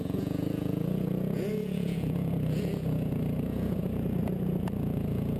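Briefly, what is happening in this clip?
Dirt bike engine revving up and down over and over as the bike is ridden hard across rough ground, loud and close.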